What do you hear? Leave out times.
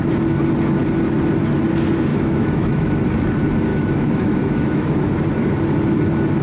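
Boeing 737-900ER's CFM56-7B turbofan engines running steadily at low taxi thrust, heard from inside the passenger cabin as a constant drone with a few steady hums and no change in power.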